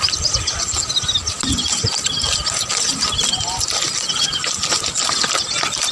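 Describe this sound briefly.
Bare hands scooping and squelching through thick wet mud, giving irregular wet slaps and clicks.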